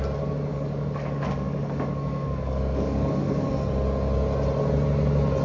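Semi-truck diesel engine idling steadily, a low even hum that grows slightly louder after the middle.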